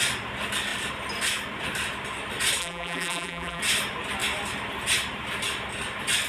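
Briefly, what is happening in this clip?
Forklift engine running while it lifts and moves logs.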